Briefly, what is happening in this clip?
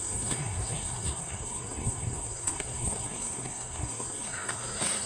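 Motor oil from a quart bottle trickling faintly down through a stripped Grand Am GT cylinder head toward the bottom of the engine, over a steady high chirring of crickets, with a few low bumps and clicks.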